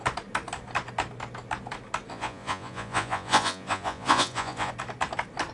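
Typing on a 1994 Compaq KPQ-E99AC rubber-dome keyboard: an uneven, quick run of key clicks, several a second.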